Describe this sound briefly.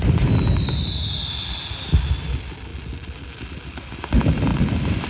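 Aerial fireworks going off: four booming shell bursts.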